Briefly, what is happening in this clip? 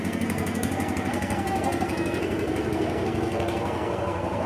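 A small engine running steadily with a fast, even pulsing beat, under faint voices.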